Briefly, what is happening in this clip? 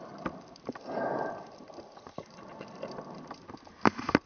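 A scuba diver breathing through a regulator underwater.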